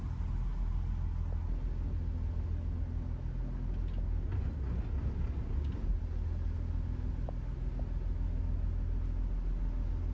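Boat engine running steadily at low speed, a deep, even drone heard from on board, with a few faint ticks.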